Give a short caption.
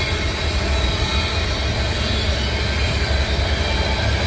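Freight train cars rolling past at speed: a steady rumble of steel wheels on the rails.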